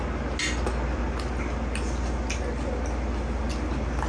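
Fork clinking on a china dinner plate while eating: one sharp clink about half a second in, then a few faint ticks, over a steady low hum.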